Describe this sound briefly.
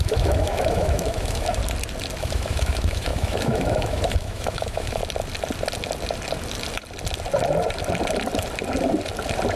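Water sloshing and gurgling around a snorkeler's underwater camera.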